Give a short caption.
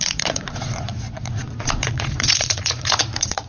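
Clear protective plastic film being peeled off the back of a smartphone, crackling and crinkling in quick bursts.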